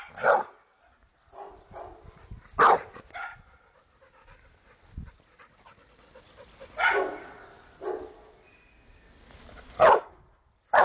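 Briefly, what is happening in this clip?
American Staffordshire terrier barking at an unfamiliar cable spool on the lawn. The barks are sharp and come singly or in quick pairs.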